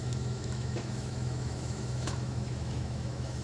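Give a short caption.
A steady low machine hum, with a few faint clicks.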